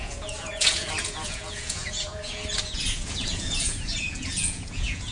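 Small birds chirping repeatedly in the background, many short quick calls, with a single sharp knock about half a second in.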